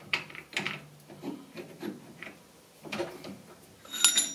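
Metal round stock being handled and seated against parallels in a six-jaw lathe chuck: a few light knocks and scrapes, then a sharp metallic clink that rings briefly about four seconds in.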